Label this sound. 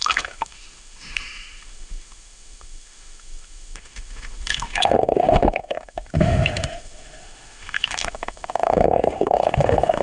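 underwater gurgling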